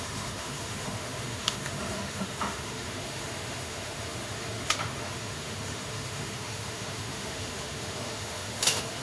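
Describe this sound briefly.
Butter, caper and lemon sauce bubbling and sizzling in a cast-iron skillet, a steady frying hiss with a few sharp clicks of crockery or utensils.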